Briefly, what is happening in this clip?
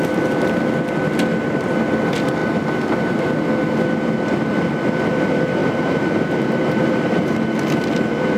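Steady cabin noise of a jet airliner in flight: the drone of the underwing turbofan engines and the rush of air, with a thin steady whine above it. A few faint clicks are heard.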